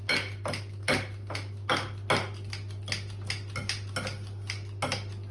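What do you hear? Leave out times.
Kitchen scissors snipping prawns into pieces in a bowl.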